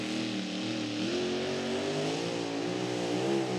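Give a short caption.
Big-block V8 of a super modified two-wheel-drive pulling truck revving up and running at full power under load while pulling the sled, its pitch climbing and wavering.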